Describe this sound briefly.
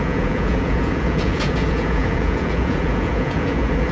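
Steady in-flight cabin noise of an Airbus A320: a constant rush of air along the fuselage over the drone of the engines, heard from a window seat.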